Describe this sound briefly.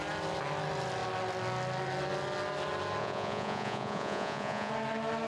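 Several four-cylinder front-wheel-drive dirt-track race cars racing, their engines running together as several overlapping notes that drift up and down in pitch.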